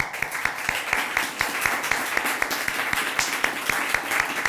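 Seated audience applauding steadily, with one nearby pair of hands clapping loudly about four times a second on top of the wash of claps.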